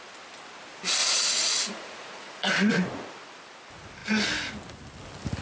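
A man's stifled, breathy outbursts behind his fist: a hissing exhale about a second in, then two short voiced bursts near three and four seconds, like suppressed laughter or coughing.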